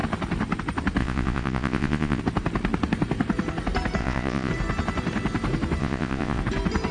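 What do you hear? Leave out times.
Helicopter main rotor chopping with its turbine running, a fast, even beat that holds steady.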